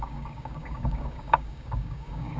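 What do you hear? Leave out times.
Water sloshing and lapping against a sailing kayak's hull and outrigger floats, over a low rumble of wind on the microphone, with a few sharp knocks and clicks scattered through.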